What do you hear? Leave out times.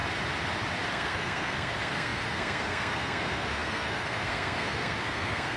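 Water pouring over a low river dam: a steady, continuous rush of white water.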